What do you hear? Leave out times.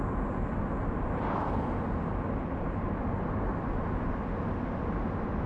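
A car driving along a road: steady tyre and engine rumble.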